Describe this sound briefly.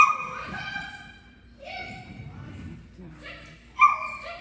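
A small dog barking and yipping in short, high-pitched calls.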